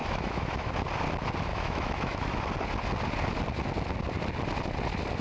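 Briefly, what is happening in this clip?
Motorcycle riding at highway speed.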